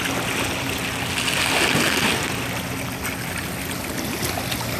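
Small waves washing and lapping against a rocky seashore, swelling briefly about two seconds in.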